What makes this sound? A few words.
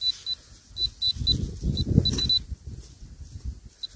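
metal detector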